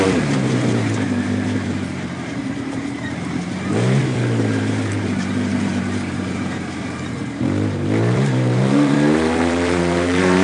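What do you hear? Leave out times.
A car engine revving up and dropping back again and again as it is driven over a rutted dirt track. Its pitch climbs and falls half a dozen times.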